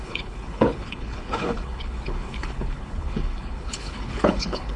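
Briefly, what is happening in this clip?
Eating and food-packaging noises: fried chicken being bitten and chewed and a cardboard food tray being handled, heard as a few sharp crunches and rustles.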